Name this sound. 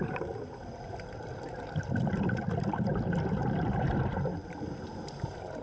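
scuba bubbles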